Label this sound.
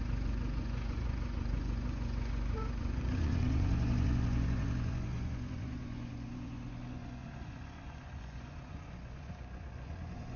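bus engine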